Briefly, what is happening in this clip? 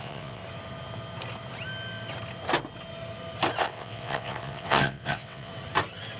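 Forklift loading pallets into a cargo van.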